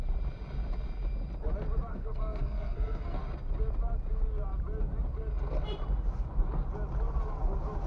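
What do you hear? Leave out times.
Low, steady rumble of a car driving slowly over broken concrete, heard from inside the cabin.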